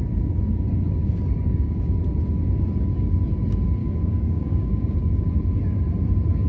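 Cabin noise of an Airbus A320-family airliner climbing after takeoff: a loud, steady rumble of the jet engines and airflow, deep and even, with a thin steady whine on top.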